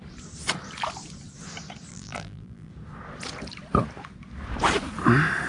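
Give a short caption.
Water splashing and trickling beside a fishing kayak, with several sharp knocks and clatters.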